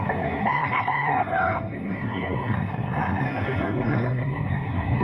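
Gamefowl roosters crowing and clucking, several birds at once. The loudest run of calls comes about half a second in, over the steady noise of many birds.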